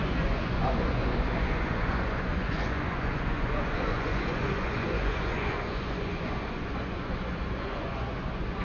In front of the coffee shop, Traffic Sound
Kaohsiung City, Taiwan, 14 May 2014